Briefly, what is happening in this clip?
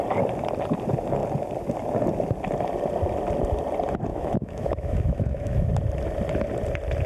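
Underwater water noise picked up by a camera in the sea: a steady, muffled rush with some gurgling.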